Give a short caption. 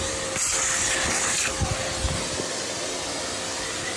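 Stiff PVC vinyl of a deflated above-ground pool rustling and crinkling in repeated irregular bursts as it is handled and spread out, over a faint steady tone.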